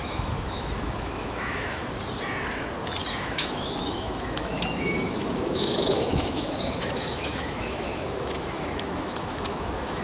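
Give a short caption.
Birds chirping and twittering in short flurries over steady outdoor background noise, with a couple of faint sharp clicks.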